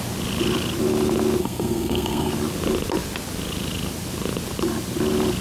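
Domestic cat purring softly, in breath-by-breath cycles with short pauses between. A single short click about three seconds in.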